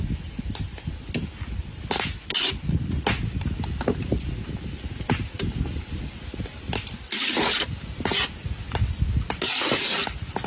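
Metal spoon stirring cooked rice in a metal pot: repeated clinks and knocks of the spoon against the pot, with two longer scrapes of the spoon along the pot in the second half.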